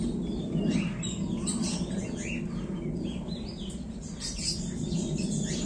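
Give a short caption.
Small birds chirping and tweeting: many short, quick chirps from several birds, over a low steady background hum.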